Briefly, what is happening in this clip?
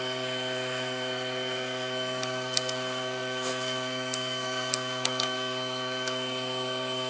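Benchtop disc sander running with a steady motor hum and the hiss of a wooden pen blank held against the spinning sanding disc.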